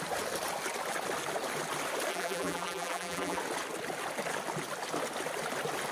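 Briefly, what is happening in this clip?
Water rushing and gurgling in a steady flow through a breach in a beaver dam as the pond behind it drains.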